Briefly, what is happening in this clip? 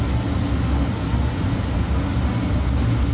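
Steady low rumble and hum of running commercial kitchen machinery.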